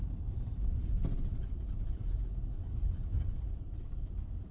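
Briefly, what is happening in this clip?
GAZelle Next minibus (GAZ-A65R52) driving, heard from inside the passenger cabin: a steady low rumble of engine and road noise.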